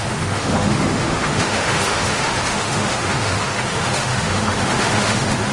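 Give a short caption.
Heavy rain falling steadily.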